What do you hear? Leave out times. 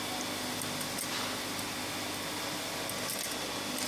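Industrial lockstitch sewing machine: the motor hums steadily.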